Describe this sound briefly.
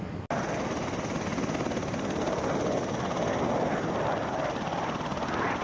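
A C-130 Hercules turboprop climbing out with a low, steady propeller drone.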